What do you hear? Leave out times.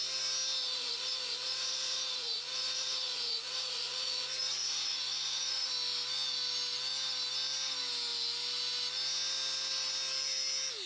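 Electric angle grinder with a cup wire brush running at speed, its whine dipping again and again as the brush is pressed against a corroded metal buckle to strip the oxides.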